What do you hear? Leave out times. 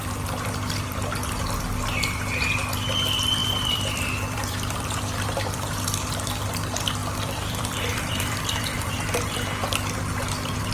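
Water trickling steadily into a small goldfish pond.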